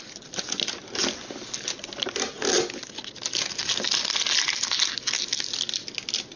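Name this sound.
plastic wrapping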